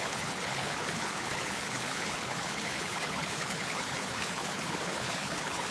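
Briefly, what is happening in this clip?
Small mountain stream cascading over rocks into a foaming pool: steady, unbroken rushing and splashing of water.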